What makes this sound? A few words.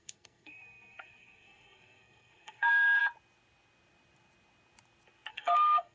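DTMF keypad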